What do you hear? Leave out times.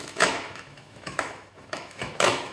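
Cardboard advent calendar door being picked at and pried open with fingertips: a few short scrapes and tears of thin card.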